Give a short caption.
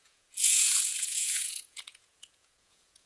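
Hands squeezing and kneading pink slime.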